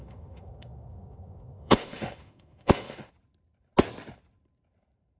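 Three shots from an AR-15 rifle chambered in 6mm ARC, about a second apart, each followed by a short echo.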